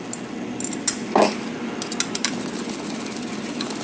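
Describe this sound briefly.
Hex driver turning small screws into the standoffs of a carbon-fibre drone frame: quiet handling with a handful of sharp clicks and taps of metal tool, screws and frame.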